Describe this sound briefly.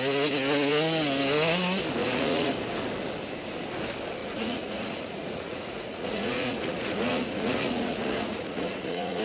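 Motocross dirt bike engine revving hard, its pitch rising and falling again and again as the throttle is opened and closed.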